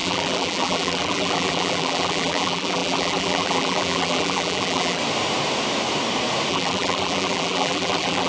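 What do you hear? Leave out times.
Small waterfall and the white-water rapids below it rushing over boulders, a loud, steady rush of water that never changes.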